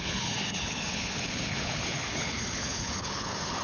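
Jet aircraft engines running, a steady rush with high whines that slowly fall in pitch.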